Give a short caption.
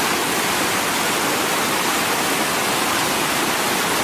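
Steady rush of flowing water: an even, unbroken hiss.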